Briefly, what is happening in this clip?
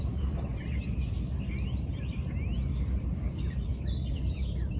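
Many small birds chirping and calling over a steady low rumble.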